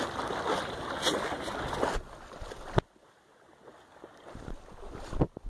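Fast floodwater rushing down a concrete drainage channel, with wind on the microphone. The rush drops away to near quiet about two and a half seconds in, then a few knocks from the camera being handled come near the end.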